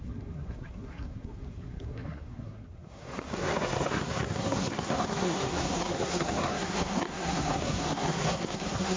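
Wind rumbling on the microphone aboard a bass boat. About two and a half seconds in, this gives way to a louder, steady drone-propeller hum holding an even pitch.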